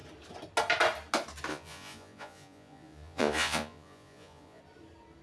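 Kitchen clatter as bowls and produce are handled at a sink: three bursts of knocking, the loudest right at the start, another about half a second in, and a last one about three seconds in.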